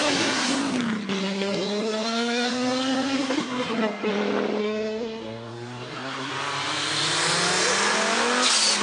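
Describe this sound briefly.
Audi quattro rally cars' turbocharged five-cylinder engines revving hard, the note climbing and dropping repeatedly with gear changes and lifts off the throttle as the cars pass.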